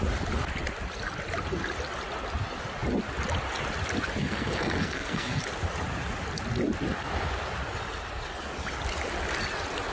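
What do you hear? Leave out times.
Wind buffeting the phone's microphone over small waves lapping and sloshing in shallow lake water.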